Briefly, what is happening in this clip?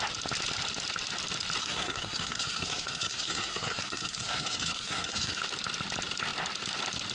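Fishing gear being wound in fast aboard a small boat: rapid clicking and knocking of a reel and a hand-cranked downrigger over a steady mechanical drone.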